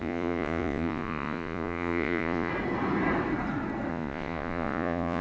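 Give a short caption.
Twin turbofan engines of a Boeing 737-800 airliner at takeoff thrust as it climbs out.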